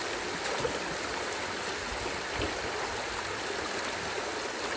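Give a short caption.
Stream water rushing steadily over and through a beaver dam, the flow swollen after days of rain.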